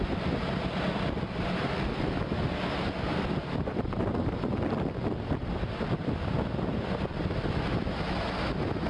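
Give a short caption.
Wind buffeting the microphone over the steady rush of road noise from moving traffic.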